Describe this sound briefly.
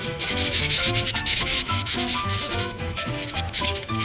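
Prismacolor marker tip scratching back and forth on paper, colouring in a large area in long runs of quick strokes with brief pauses between them.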